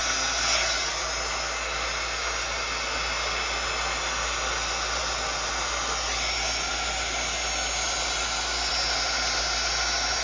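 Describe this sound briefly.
Handheld electric heat gun running steadily, its fan blowing hot air over wet epoxy resin.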